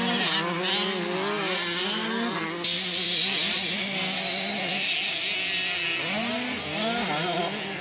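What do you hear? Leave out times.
Several motocross bikes, among them a KTM 125cc two-stroke, revving hard and backing off as they ride the track. Their engine notes rise and fall over and across one another, with brief dips in between.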